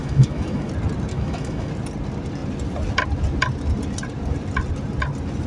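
Low, steady road-and-rain rumble inside a moving car's cabin. About two and a half seconds in comes a run of five evenly spaced ticks, about two a second: the car's turn-signal indicator ticking.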